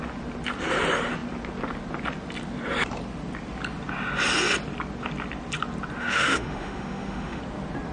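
Eating sounds from a bowl of fried rice: a spoon scooping against the ceramic bowl and chewing, in four short bursts about two seconds apart, over a faint steady hum.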